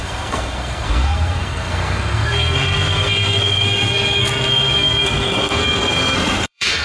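Street noise dominated by a heavy vehicle engine that swells and revs up about a second in, with a steady high-pitched tone, like a horn or siren, held from about two and a half seconds in until near the end.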